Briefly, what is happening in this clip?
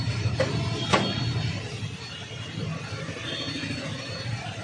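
Steel utensils and trays clinking and knocking on a stainless-steel food-stall counter.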